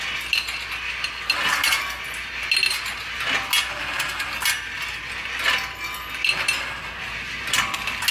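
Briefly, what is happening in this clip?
Hand-cranked wire kinetic sculpture running: its chain, sprockets and ratcheting reel click steadily, and 1/4-inch chrome steel balls clink and rattle along stainless steel wire tracks.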